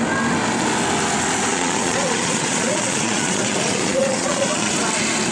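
Racing kart engines running together: a loud, steady drone in which engine pitch wavers up and down.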